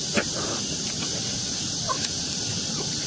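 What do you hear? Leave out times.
Short wet sucking slurps, a few in all, as cooked cone-shaped sea snails are sucked out of their shells by mouth, over a steady high hiss of outdoor background.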